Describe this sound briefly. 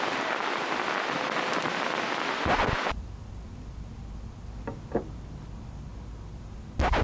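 Vinyl record crackle from a turntable.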